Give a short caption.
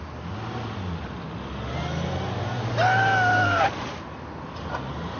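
A motor vehicle engine running steadily.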